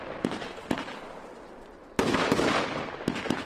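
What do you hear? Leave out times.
Aerial fireworks bursting overhead in quick succession.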